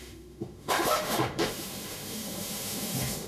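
Kitchen utensils clattering briefly, then a steady hiss of running tap water for about two seconds that cuts off near the end, as hands are washed before mixing dough by hand.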